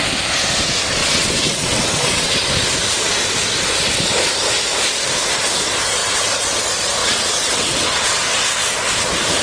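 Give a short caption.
Sandblasting nozzle hissing steadily as abrasive blasts a concrete curb.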